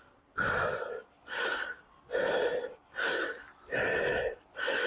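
A man breathing hard in heavy pants, about one breath a second, out of breath from a fast set of slam-ball throws.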